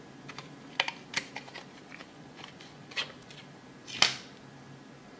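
Scattered small clicks and taps of a hard plastic car door handle housing and a thin metal rod being handled and fitted together, with one louder knock a little past two-thirds through.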